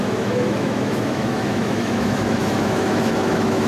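Steady hum of a running wall-unit air conditioner, a continuous whirring with a faint low tone that does not change.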